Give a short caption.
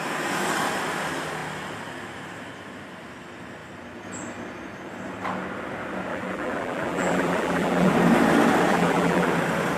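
Road traffic passing on the street.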